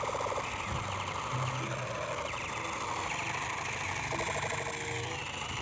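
Battery-powered toy electric machine pistol running: a steady motorised rattle with rapid repeated ticks.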